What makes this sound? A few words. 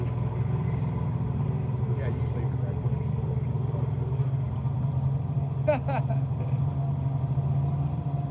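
outboard motor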